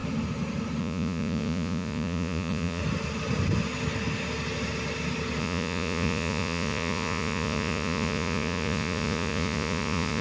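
Diesel engine of a JCB JS205 crawler excavator running steadily while the machine is driven down off a lowbed trailer, with one short heavy thump about three seconds in.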